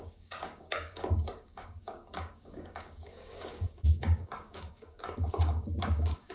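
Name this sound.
knocks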